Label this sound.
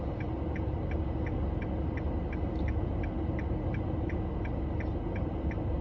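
turn signal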